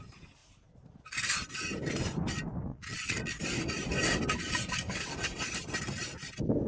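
Harsh, rasping scrape of a tool on concrete block, starting about a second in and running for about five seconds with a brief break early on.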